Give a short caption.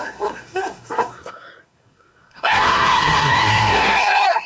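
A girl screams in fright.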